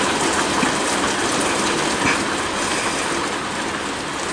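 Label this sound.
rain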